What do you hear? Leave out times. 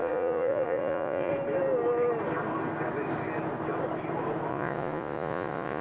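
Steady engine and road noise inside a truck cab moving along a wet highway, with radio talk faintly underneath.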